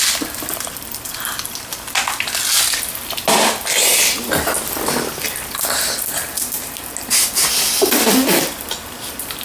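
Pop Rocks popping candy crackling and snapping in a toddler's mouth as he chews, a scatter of small irregular pops. Two louder bursts stand out, about three and seven and a half seconds in.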